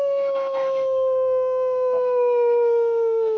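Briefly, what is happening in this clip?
A man's voice imitating a coyote howl.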